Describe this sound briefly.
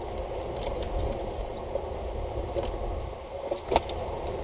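Steady wind and rain rumble and hiss on an outdoor webcam microphone, with a few sharp ticks of raindrops hitting the camera.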